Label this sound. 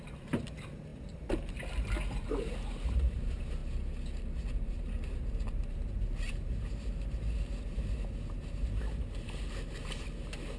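motorcycle engine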